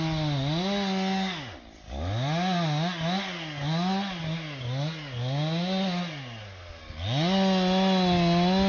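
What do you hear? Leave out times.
Two-stroke chainsaw cutting wood at full throttle, its pitch sagging and recovering as the chain loads in the cut.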